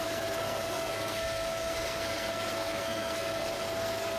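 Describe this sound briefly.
Steady engine noise with a high whine.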